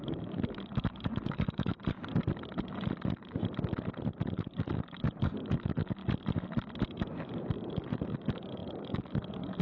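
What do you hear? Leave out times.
Wind and road noise buffeting the microphone of a bicycle-mounted action camera while riding in city traffic, full of constant crackle and rattle.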